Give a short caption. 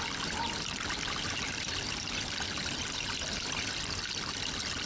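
Steady trickling of shallow running water, an even hiss with small ticks and splashes.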